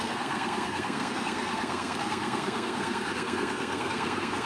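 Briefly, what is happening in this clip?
Mobile rice mill running steadily: its engine drives the rice huller and polisher at a constant speed while grain is milled.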